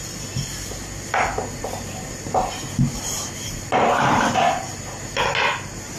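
Thin wooden rolling pin rolling out a round of dough on a table: a few light knocks of wood on the tabletop, a longer rubbing, rolling sound about four seconds in, and a last pair of knocks about five and a half seconds in.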